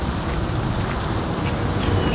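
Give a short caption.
Outdoor ambience.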